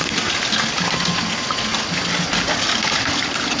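Footsteps and a few sharp knocks on a wooden stilt-house floor, over a steady rush of flowing water from a nearby stream and waterfall.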